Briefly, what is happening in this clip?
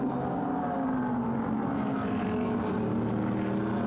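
SUPER GT race cars at racing speed.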